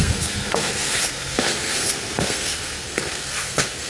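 Footsteps of a person walking at an even pace, about one step every 0.8 seconds.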